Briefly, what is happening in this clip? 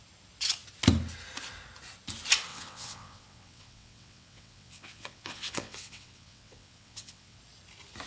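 Stiff cardstock trading cards being handled and sorted on a cutting mat: a string of short rustles, slides and flicks.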